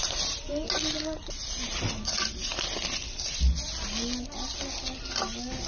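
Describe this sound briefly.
Fried dried red chillies being crushed and rubbed by hand in oil, a steady crackling crunch with a few sharper cracks.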